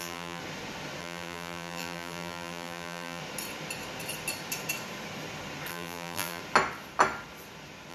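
Small ticks as spices are tipped from a ceramic plate into a glass mixing bowl, then two sharp clinks about half a second apart near the end as ceramic knocks against the glass bowl. A steady hiss runs underneath.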